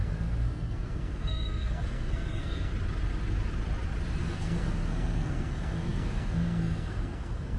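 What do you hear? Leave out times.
City street traffic: the steady low rumble of vehicle engines.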